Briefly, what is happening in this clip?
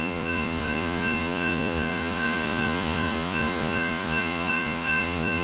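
Heavy engine machinery running steadily: a low hum with several constant whining tones over a rushing hiss.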